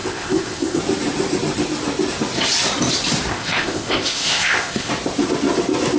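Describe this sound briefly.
Pencil scratching on paper in quick back-and-forth strokes, colouring in an area black.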